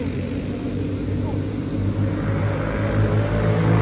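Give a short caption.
Small racing kart engines running as a pack circles a dirt track.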